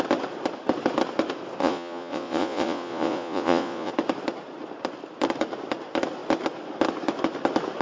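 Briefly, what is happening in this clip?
Aerial fireworks display: a few separate bangs and crackles.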